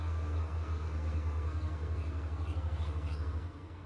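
Diesel railcar engine working under power as the railcar moves off, with a deep, pulsing throb. The throb drops away for a moment near the end, then picks up again.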